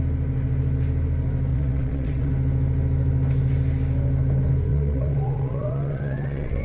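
2009 Orion VII Next Generation hybrid bus with BAE HybriDrive running steadily. About four and a half seconds in, several whining tones rise together in pitch as its electric drive speeds the bus up.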